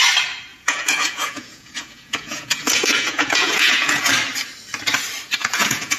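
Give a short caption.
Sheet-metal balcony cover pieces handled and slid together over a butt-joint connector: thin metal scraping and clicking against metal, with a few sharp clacks.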